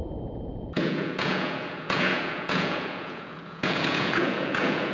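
Rifle gunshots: about eight sharp shots at uneven intervals, a few in quick succession near four seconds in, each followed by an echo.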